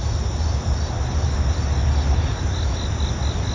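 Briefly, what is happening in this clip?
Outdoor ambience of insects chirring steadily in a high register over a low rumble.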